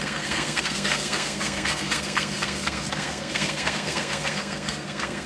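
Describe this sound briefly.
Fingertips scrubbing shampoo lather through a man's hair, a close, crackling, squelching scratch of foam and hair against scalp.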